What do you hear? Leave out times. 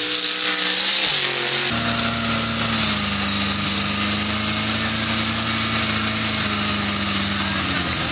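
Off-road 4x4 and buggy engines revving up and down.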